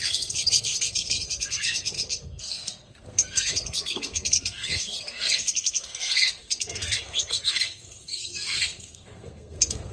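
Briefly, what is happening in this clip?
Aviary lovebirds chattering: rapid, high-pitched calls that go on without a break, swelling into louder bursts and easing off again several times.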